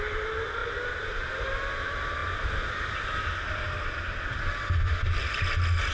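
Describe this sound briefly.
Go-kart motor heard from on board, a whine that rises and falls in pitch as the kart speeds up and slows through the corners, over low rumbling thumps throughout.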